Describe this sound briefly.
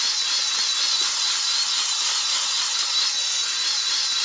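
Handheld hair dryer with a comb attachment running on its high setting: a steady hiss with a faint wavering whine.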